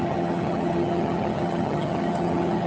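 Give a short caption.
Steady electric hum of a running workshop machine motor, with a few faint metal clicks as the boring head's adjusting screw is turned with an allen key.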